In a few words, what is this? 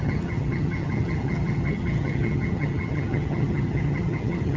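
insect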